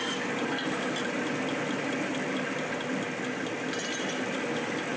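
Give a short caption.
Vertical band saw running and cutting through a thin-finned aluminum air-conditioning radiator, the blade rasping through the fins and tubes over a steady motor hum.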